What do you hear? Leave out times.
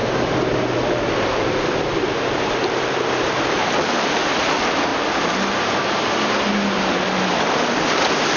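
Surf and rushing water with the steady drone of outboard boat engines running past.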